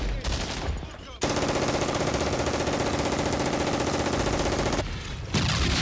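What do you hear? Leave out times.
Battle soundtrack of gunfire and blasts: a low rumble with scattered shots.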